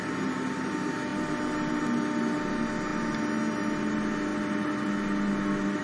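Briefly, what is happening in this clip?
SNCF Z 5600 double-deck electric train slowing as it pulls in, its traction motors whining in several tones that fall steadily in pitch as it brakes.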